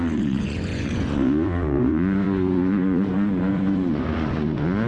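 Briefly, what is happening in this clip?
Motocross bike engine at race pace, heard from the rider's helmet camera, its note rising and falling over and over as the rider accelerates, shifts and shuts off through the track's jumps and corners.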